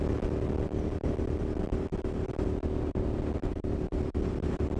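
Suzuki SV650's V-twin engine running steadily at freeway cruising speed, heard over a dense low rumble of wind and road noise.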